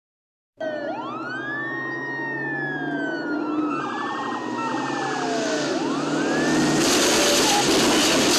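Police car sirens wailing, several overlapping, each rising and falling in pitch, with traffic noise that grows louder toward the end. The sound starts suddenly about a second in.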